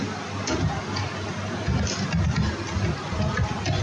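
Computer keyboard keys clicking as a word is typed: a quick, irregular run of light keystrokes, sparse at first and coming faster from about two seconds in.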